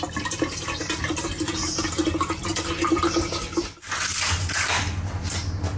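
Cold water pouring into a glass jug, a steady splashing fill. After a short break about three and a half seconds in, a few loud clicks and cracks as a plastic ice-cube tray is handled.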